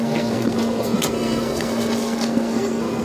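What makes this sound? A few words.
machine hum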